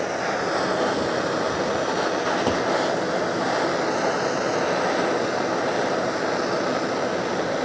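Bernzomatic torch burning MAPP gas, a steady hissing flame that starts suddenly, heating the blades of pruning shears to sterilise them.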